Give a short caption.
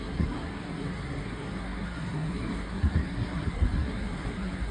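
Low rumble with irregular soft bumps over a steady low hum.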